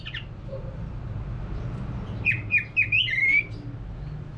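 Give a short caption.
Orange-headed thrush singing.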